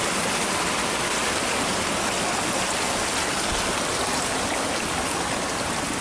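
Small mountain stream running over rocks: a steady rush of water that grows slightly fainter toward the end.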